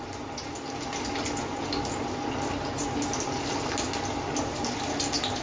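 Sabudana vada (sago-and-potato patties) deep-frying in hot oil: a steady sizzle with many small crackles, and a faint steady hum beneath.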